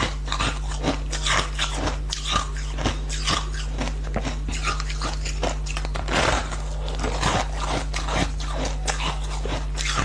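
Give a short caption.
Close-miked biting and chewing of frozen shaved ice balls: dense, irregular crunching and crackling throughout, over a steady low hum.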